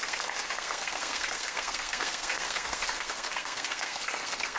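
A crowd applauding, a steady patter of many hands clapping.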